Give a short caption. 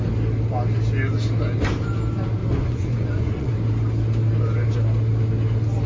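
Heritage street tram running along its track, heard from the driver's cab: a loud, steady low hum that shifts slightly in pitch a few times, with scattered clicks and knocks. Voices talk in the background.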